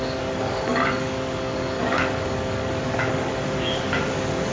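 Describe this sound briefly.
Kathakali stage accompaniment.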